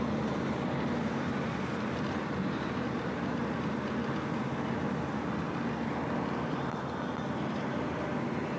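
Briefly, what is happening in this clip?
Steady road and engine noise of a moving car, heard from inside.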